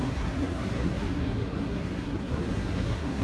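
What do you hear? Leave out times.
Freight train of autorack cars rolling steadily past, a continuous rumble and clatter of wheels on rail.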